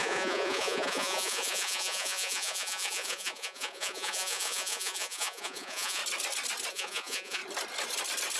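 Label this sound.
power hammer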